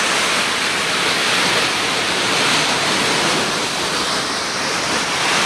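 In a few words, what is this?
ocean surf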